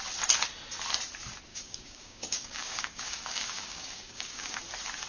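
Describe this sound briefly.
Tarot cards being slid and swirled face down across a cloth-covered table: a faint, soft rustling with a few light clicks.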